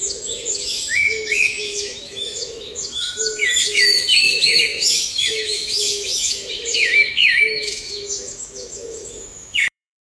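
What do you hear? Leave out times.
Several birds chirping and singing in quick, overlapping high calls.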